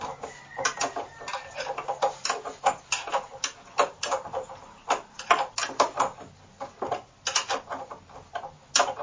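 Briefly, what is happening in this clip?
Quick, irregular clicks and knocks of hands and tools against a plywood wall cabinet being fixed to a concrete wall.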